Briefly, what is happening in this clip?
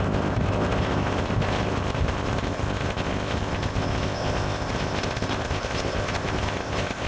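Helicopter in flight.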